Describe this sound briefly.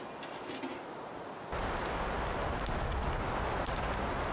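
Small wood fire crackling in a folding hobo stove as spruce shavings burn, with sharp snaps scattered throughout.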